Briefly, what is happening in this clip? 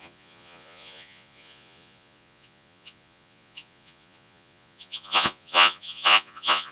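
Aerosol cleaner sprayed through a straw into a lawnmower carburetor's main jet to clear it.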